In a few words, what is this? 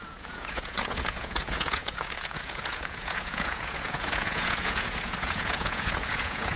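sheep hooves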